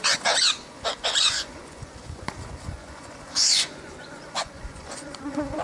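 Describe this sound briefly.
A flock of apostlebirds giving short, harsh, scratchy calls.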